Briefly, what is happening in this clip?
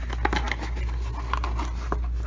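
Paper and cardboard being handled: light rustling and a few short taps as foam die cuts and small cardboard boxes are moved about, over a low steady hum.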